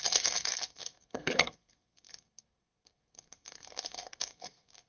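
Small plastic packet crinkling and tearing as it is handled and opened. The crinkling is loud for about the first second, followed by a short knock and then fainter, scattered rustling.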